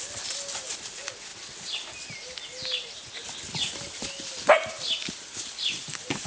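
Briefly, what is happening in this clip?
Seven-week-old Peruvian hairless puppies playing and tussling: scuffling and paw taps on the mats.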